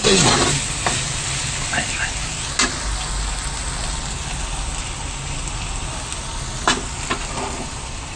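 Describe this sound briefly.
Corned beef and potatoes sizzling in a steel wok while a metal spatula scrapes and clanks against the pan.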